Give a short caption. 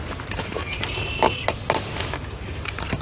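Plastic soda bottle and line being handled: scattered light clicks and crinkles.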